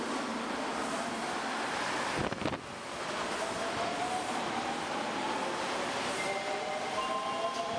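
Kita-Osaka Kyuko 8000 series subway train pulling out and accelerating: the motor whine climbs steadily in pitch over the wheels' rumble on the rails. A loud double thump comes about two seconds in.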